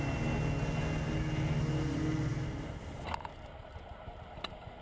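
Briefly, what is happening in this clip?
2009 Honda CHF50 Metropolitan scooter's 49 cc four-stroke single running steadily at speed.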